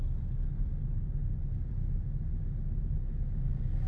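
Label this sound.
rumble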